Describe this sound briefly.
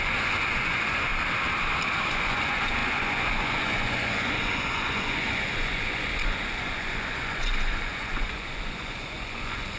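Steady rushing wind noise on a small action camera's microphone as the bicycle is wheeled and ridden.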